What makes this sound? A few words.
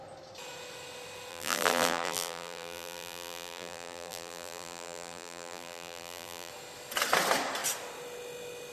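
roll forming machine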